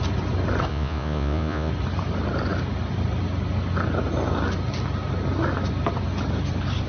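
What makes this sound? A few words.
dog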